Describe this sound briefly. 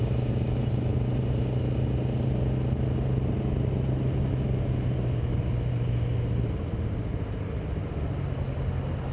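Motorcycle engine running at low speed.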